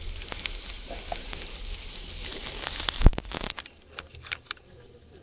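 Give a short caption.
Sliced onions and chilli sizzling in a camping frying pan on a gas stove, stirred with a spatula.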